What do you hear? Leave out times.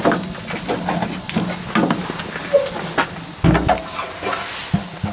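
Split firewood knocking and shifting inside the firebox of a Mt.SUMI AURA wood stove as the logs are pushed into place, with short crackles.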